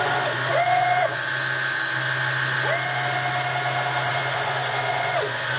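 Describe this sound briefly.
Home-made CNC lathe cutting an aluminium ball. The spindle motor runs with a steady whine, and the servo-driven axes whine at a held pitch during two tool moves.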